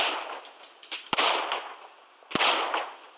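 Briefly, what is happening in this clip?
Fireworks display.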